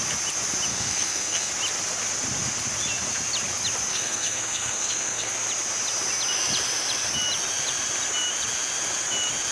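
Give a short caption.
Outdoor birdsong ambience: small birds calling in short notes repeated at an even pace, over a steady high-pitched hiss that slowly swells and fades.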